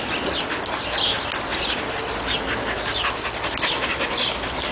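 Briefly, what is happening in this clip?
Small birds chirping in quick, repeated high notes throughout.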